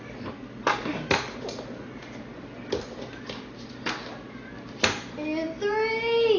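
Sharp knocks and clicks of a child's kick scooter on a wood floor, half a dozen scattered through, the loudest about five seconds in. Near the end a child's voice makes a long call that slides down in pitch.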